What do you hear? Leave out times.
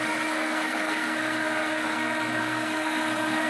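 Bandsaw cutting through a log, its 3/8-inch blade running at low tension with no upper guides.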